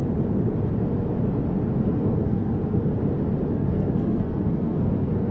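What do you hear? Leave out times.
Airliner cabin noise at cruise: an even, low roar of the jet engines and rushing air, with a faint steady hum running through it.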